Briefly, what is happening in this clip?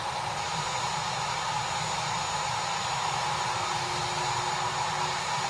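Air ambulance helicopter's turbine engines and rotor running steadily and loud, with a thin high whine over the rush.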